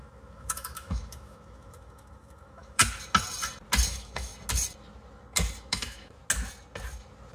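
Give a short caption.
Ratchet wrench clicking in short strokes on the bolts of a Briggs & Stratton engine as they are run down toward their 89 inch-pound torque spec.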